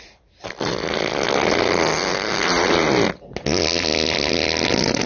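A baby making raspy tongue noises. The first lasts about two and a half seconds, and after a brief break a louder one follows for about a second and a half.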